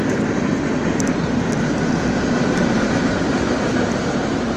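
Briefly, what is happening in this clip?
Union Pacific freight train passing at speed, a steady noise from its cars with a few faint clicks, heard from inside the station building.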